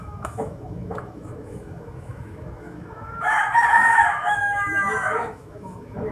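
A rooster crowing once, a single call of about two seconds starting about three seconds in and trailing off at the end.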